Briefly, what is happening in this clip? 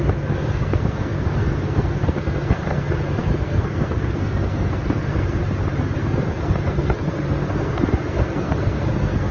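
Steady drone of a high-speed passenger boat's engines running at cruising speed, with water rushing along the hull and a thin, steady high whine.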